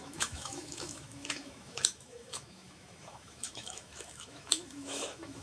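Close-miked eating by hand: wet chewing and sharp mouth clicks and smacks, with the sticky squish of rice and curry being mixed with the fingers on a steel plate.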